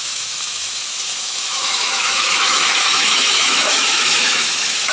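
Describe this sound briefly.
Tomatoes and onions frying in a wok.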